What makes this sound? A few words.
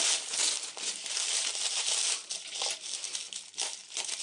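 plastic packaging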